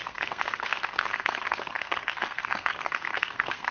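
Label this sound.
applause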